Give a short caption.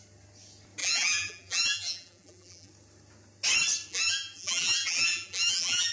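Several Fischer's lovebirds giving loud, shrill chirps in rapid bursts, with short pauses between the bursts, over a steady low hum.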